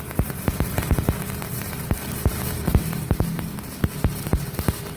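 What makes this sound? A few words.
welding arc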